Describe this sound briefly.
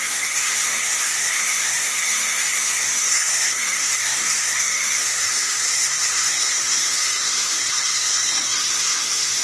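Waterfall: a large volume of water falling down a rock face, making a steady, unbroken rushing sound.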